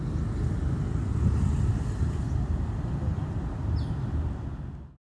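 Loud, steady low rumble of outdoor background noise, likely from the phone recording at the scene, with no distinct events in it; it cuts off abruptly about five seconds in.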